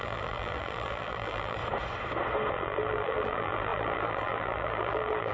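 Shortwave static and hiss from the Sangean ATS909x2's speaker as it is tuned up through the 16-meter band between stations, with short faint tones here and there.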